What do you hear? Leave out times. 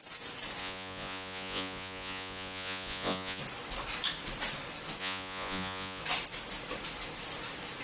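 Eating sounds: chewing and lip-smacking with irregular sharp clicks of metal forks against plates.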